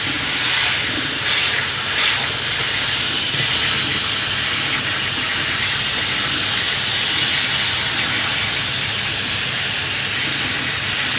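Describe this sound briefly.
Pressure-washer water jet spraying into a wall-mounted air conditioner inside a cleaning bag: a steady high hiss.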